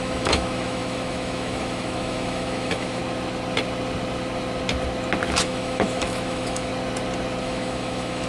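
Several small sharp clicks and taps of metal parts and a tool while the front panel and potentiometer of a bench power supply are refitted by hand, the loudest few bunched together about four and a half to five and a half seconds in, over a steady background hum.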